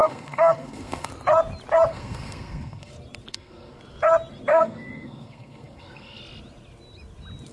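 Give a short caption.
Beagle baying while running a rabbit's scent.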